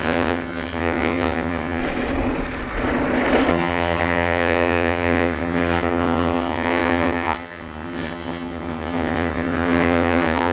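Mountain bike riding over slickrock sandstone: continuous tyre rolling noise with small rattles and clicks from the bike, and a steady low hum under it. Near the end the bike moves onto a dirt trail.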